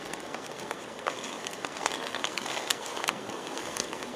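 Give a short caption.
Steady hiss of a fast-flowing creek running over stones, with scattered light crackles and clicks.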